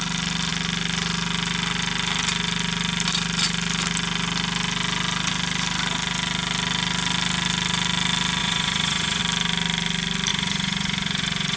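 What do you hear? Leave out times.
Small Opitec brass model steam engine running steadily, its flywheel spinning.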